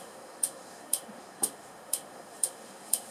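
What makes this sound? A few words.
clock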